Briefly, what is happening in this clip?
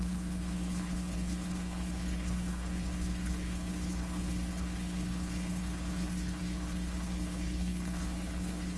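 Steady electrical mains hum with a layer of hiss, the noise floor of a silent archival film transfer; no aircraft sound is heard.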